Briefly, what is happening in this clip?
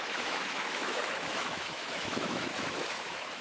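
Sea water rushing and splashing along the hull of a sailing yacht as it moves under sail, with wind buffeting the microphone.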